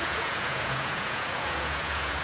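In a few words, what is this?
rushing noise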